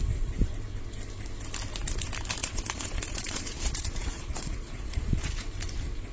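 A thin clear plastic parts bag crinkling and rustling in the hands as small kit parts and a screwdriver are pulled out of it: a rapid run of light crackles, thickest around the middle, over a low steady hum.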